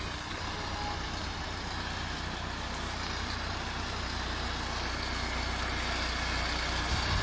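Low, steady engine rumble, with the level crossing's warbling alarm tones cutting off right at the start. Near the end comes a short burst of louder low thumps.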